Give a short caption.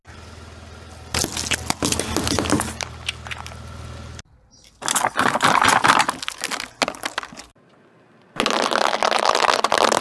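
A car tyre rolling over and crushing small plastic objects.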